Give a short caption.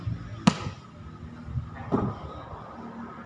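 A volleyball struck by players' hands and forearms during a rally.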